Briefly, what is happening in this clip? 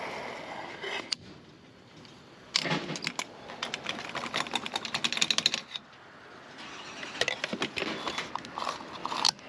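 A vehicle on the move.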